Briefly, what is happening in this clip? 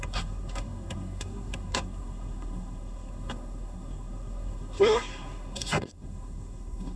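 2006 BMW Z4 3.0i's 3.0-litre inline-six idling steadily on a cold start, heard from inside the cabin, with scattered light clicks.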